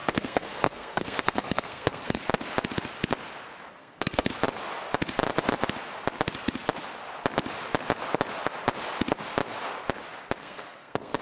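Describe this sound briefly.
Pyroland Hypermaze, a 120-shot 20 mm crossette compound firework cake, firing.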